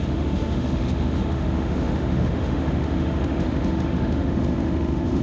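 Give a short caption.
A nearby engine running steadily at idle, a constant low drone with an even hum.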